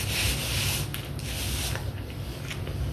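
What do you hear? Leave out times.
Rustling and rubbing of paper food wrappers as takeout food is handled and eaten.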